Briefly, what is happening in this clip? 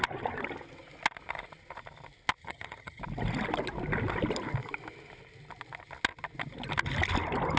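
Scuba diver's regulator venting exhaled bubbles, heard underwater.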